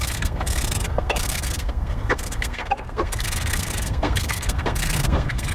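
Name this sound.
spray paint can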